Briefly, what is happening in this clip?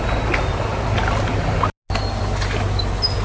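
Rural outdoor ambience: small birds chirping in short high calls over a low steady hum.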